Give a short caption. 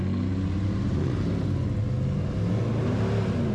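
Two truck engines revving hard under load in a truck-against-truck pull, their pitch rising and falling as the throttle is worked over a steady low running note.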